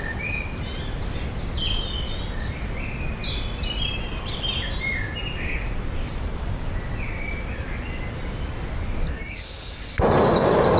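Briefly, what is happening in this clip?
Dawn chorus of several songbirds, many short chirps and trills over a faint steady background.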